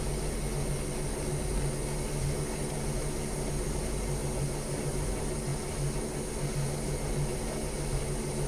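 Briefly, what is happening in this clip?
Metal lathe running at speed with a steady motor and drive hum while the tool bit takes a light finishing cut on steel stock.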